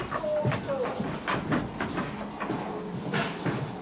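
Hooves of a sheep knocking irregularly on a slatted timber pen floor as it walks about, with voices faint in the background.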